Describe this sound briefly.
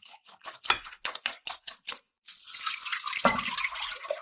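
Kitchen sounds of a cream filling being prepared by hand: utensils and ingredients handled in a bowl.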